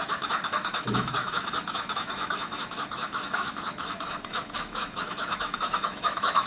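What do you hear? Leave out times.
A utensil scraping and stirring pineapple pulp around a stainless-steel mesh strainer, a quick continuous scratching as the juice is pressed through the mesh.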